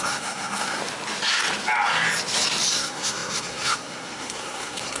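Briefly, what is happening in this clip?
Bedding rustling as a hand shakes a sleeping person's shoulder through a duvet.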